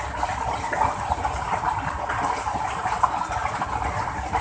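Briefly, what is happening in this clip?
Irrigation water running along an earthen field channel and spilling into the beds: a steady babbling trickle.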